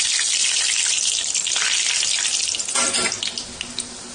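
Mysore bonda balls of maida batter deep-frying in hot oil, a loud steady sizzle. About three seconds in there is a brief flurry of crackles, after which the sizzle is quieter.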